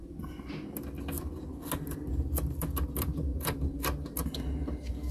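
Irregular sharp clicks and ticks of fingers pressing and fitting double-sided tape against the plastic instrument-cluster connector plugs in the dash, over a steady low hum.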